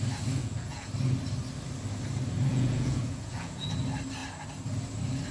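Plastic spatula stirring and scraping wheat flour and ghee around a non-stick kadai on a gas stove: an uneven, low rumbling scrape that swells and fades with the strokes. This is the dry roasting of the atta in ghee.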